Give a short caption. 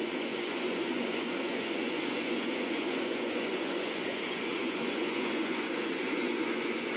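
Freight train approaching and passing close.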